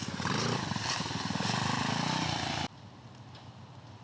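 Small engine of an off-road go-kart running under throttle as it drives down a slope, with a rise in revs about half a second in; the engine has bent valves. The sound cuts off abruptly about three seconds in.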